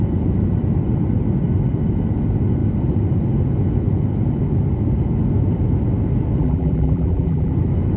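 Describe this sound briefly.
Airliner cabin noise in flight.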